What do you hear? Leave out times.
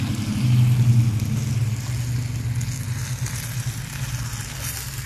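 Beef ribs in braising liquid sizzling in a cast iron skillet over a charcoal fire, with a steady low hum underneath.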